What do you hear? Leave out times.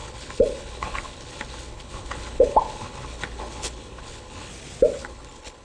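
Water-drop plops.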